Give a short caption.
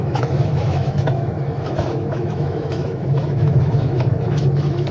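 Paper and thin cardboard being handled: an instruction sheet and a kit box lid and flap crackling and clicking now and then. Underneath is a steady low hum.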